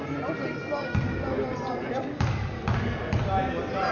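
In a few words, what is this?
basketball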